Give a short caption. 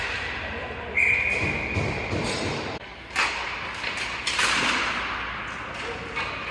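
Ice hockey play in an echoing rink: sharp knocks and thuds of puck and sticks against the boards over a steady scraping haze of skates on ice.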